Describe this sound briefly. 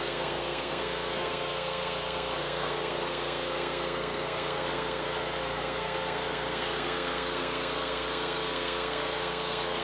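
Gas pressure washer with a Briggs & Stratton CR950 engine running steadily, its 15-degree yellow-tip jet hissing as it sprays.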